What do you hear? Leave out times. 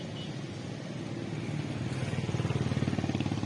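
A motor vehicle's engine running close by.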